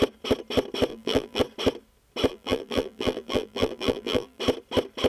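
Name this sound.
airsoft gun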